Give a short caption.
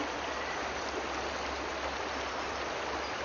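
Waterfall: water rushing in a steady, even wash with no breaks.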